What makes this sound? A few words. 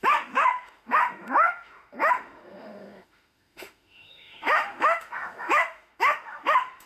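dog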